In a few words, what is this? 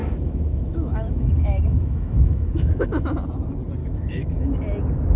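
crowd, car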